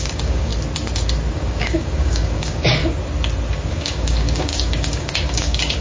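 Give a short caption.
Cumin seeds, garlic and dried red chillies crackling in hot oil in a small non-stick pan as a tadka tempering: dense, irregular sharp pops over a low steady hum.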